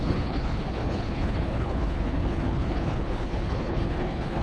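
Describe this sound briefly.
Fishing boats' diesel engines droning steadily as they motor into harbour, with wind rumbling on the microphone.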